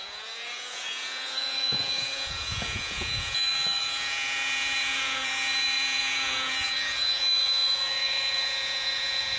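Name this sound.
multi-tool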